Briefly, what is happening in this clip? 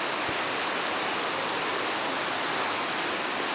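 Steady rush of torrential rain and floodwater pouring down a street, an even hiss with no letup.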